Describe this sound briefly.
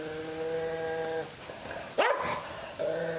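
An angry Rottweiler growling and barking.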